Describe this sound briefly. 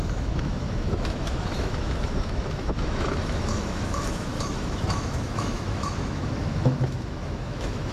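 Steady city traffic and road noise from a car driving through town, with a constant low rumble.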